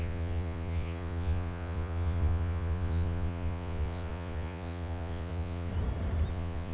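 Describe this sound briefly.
Outdoor ambience.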